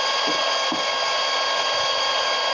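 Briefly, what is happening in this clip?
Milwaukee cordless portable band saw running steadily, its blade cutting through a zinc-plated threaded steel rod. The sound is an even whine with several steady high tones over a dense hiss.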